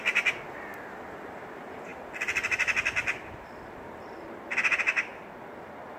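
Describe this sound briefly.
Eurasian magpies giving their rattling alarm chatter at a cat.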